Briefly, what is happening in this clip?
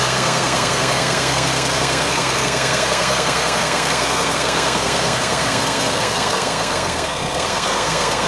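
A 1979 International 1086 tractor's 6.8-litre six-cylinder turbo diesel running steadily at idle.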